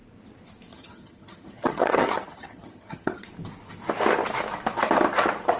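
A dog rummaging through a cardboard tray of rubber treat toys and balls, nosing the toys about for food: two spells of rustling and clattering, about one and a half seconds in and again from about three and a half seconds in, with a single knock between them.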